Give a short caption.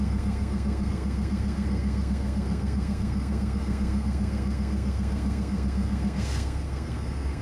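Diesel railcar standing with its engine idling, heard from inside the passenger car as a steady low hum.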